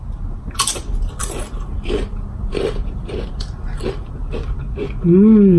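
Crisp tortilla chips crunching as they are bitten and chewed, in a steady rhythm of about one crunch every half second. A short hummed "mmm" that rises and falls in pitch comes about three-quarters of the way through and is the loudest sound.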